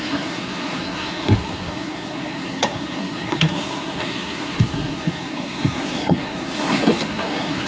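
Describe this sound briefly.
A boat motor humming steadily at a low pitch, with scattered light knocks and clicks over it at irregular times.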